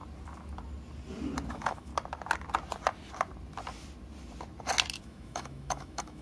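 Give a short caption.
Hard plastic toy truck being handled and turned over by hand.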